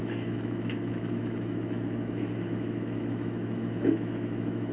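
Steady low hum of room tone in a recorded interview room, with a faint hiss over it. A brief soft sound comes about four seconds in.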